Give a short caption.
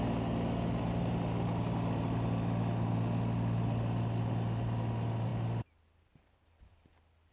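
Kubota U25 mini excavator's diesel engine running steadily under load as it digs and loads earth.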